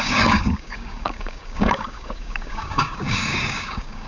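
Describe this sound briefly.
Sea water sloshing and gurgling around a camera at the surface, with irregular splashes as it dips in and out of the water.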